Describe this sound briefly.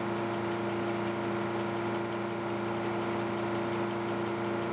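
Frick sawmill running: its engine and belt-driven circular head saw spinning.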